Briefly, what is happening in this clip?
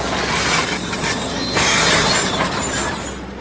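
Kobelco hydraulic excavator's diesel engine running steadily while its bucket scrapes and knocks against rock and soil.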